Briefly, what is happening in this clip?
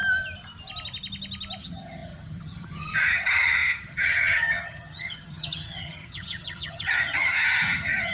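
Several birds calling: many short repeated chirps and trills.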